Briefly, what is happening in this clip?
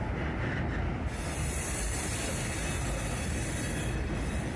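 Freight train of covered hopper cars rolling slowly past.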